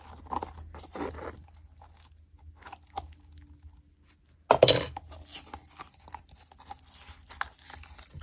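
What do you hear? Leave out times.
Glue slime being worked and mixed by hand: scattered crackling, crinkling handling sounds.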